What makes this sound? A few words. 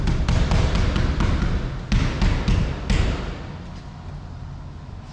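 screw gun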